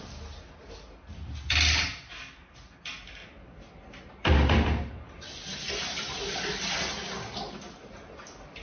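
Kitchen handling sounds out of shot: a short scraping rustle about two seconds in, then a sharp knock about halfway through, which is the loudest sound. A steady hiss follows for about two seconds.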